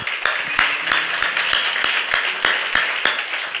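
Hands clapping in a steady rhythm, about three claps a second. There are roughly a dozen sharp claps, and they stop a little before the end.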